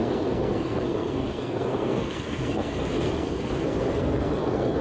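Steady rushing noise of a vehicle in motion on the road: wind on the microphone over engine and tyre noise.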